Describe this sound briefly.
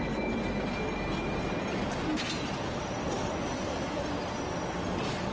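Hong Kong double-deck electric tram rolling past close by on curved track: steel wheels rumbling on the rails, with a faint high squeal from the wheels on the curve and a few clicks as they cross the rail joints.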